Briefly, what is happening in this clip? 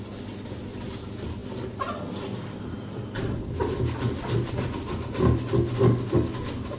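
A hand rubbing and scrubbing the inside walls of a Deltec MCE300 protein skimmer's clear acrylic body to clean off algae: irregular scuffing and rubbing with small clicks and a few sharper knocks of plastic.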